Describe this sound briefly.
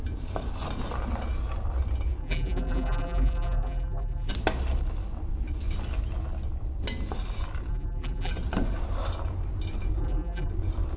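Peanuts being stirred in a dry pan as they roast, the kernels rattling and scraping against the pan with scattered crackles. The crackling is the sign that the peanuts are almost ready.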